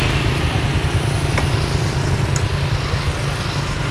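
Motorbike engine running with a steady low rumble, and two faint sharp clicks about a second apart in the middle.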